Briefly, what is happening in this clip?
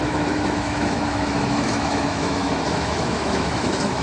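Heavy dump trucks driving past on a dirt road: a steady, loud, noisy rumble of engines and tyres.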